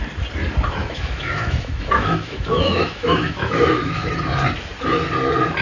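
Pigs in a pen calling, with a run of short pitched calls starting about two seconds in over a low rumble of movement.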